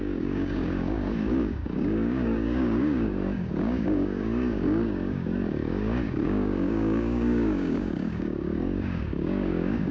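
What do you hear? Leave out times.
Kawasaki KX250X's 249 cc four-stroke single-cylinder engine heard on board while riding, its revs rising and falling constantly. Occasional knocks and clatter from the bike run through it.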